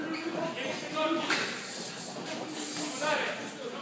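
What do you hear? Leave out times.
Indistinct voices calling out in bursts, with scattered knocks between them.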